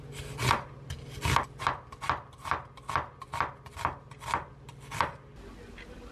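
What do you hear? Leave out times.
Kitchen knife slicing onion and potato on a wooden cutting board.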